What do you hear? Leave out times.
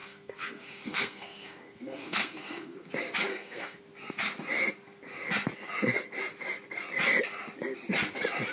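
A small dog barks over and over.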